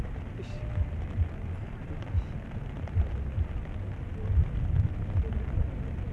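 Buddhist sutra chanting, a continuous rough wash of voices under a dense noisy haze, with irregular low thumps about twice a second.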